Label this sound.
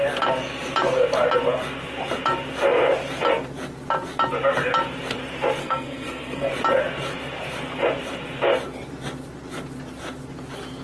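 collet closer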